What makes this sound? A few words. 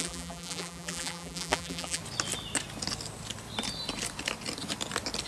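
campfire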